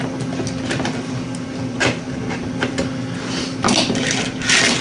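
Hard PLA plastic ramp pieces being handled and set down on a tabletop: a light knock about two seconds in, another near four seconds, then a short sliding scrape, over a steady low hum.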